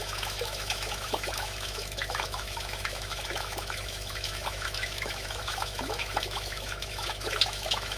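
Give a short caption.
Oase Water Starlet pond fountain: its jets of water falling back onto the pond surface in a steady splashing and trickling, with many small droplet patters.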